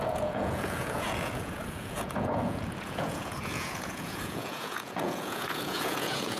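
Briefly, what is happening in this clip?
Irregular crunching footsteps on a shell-and-sand shore.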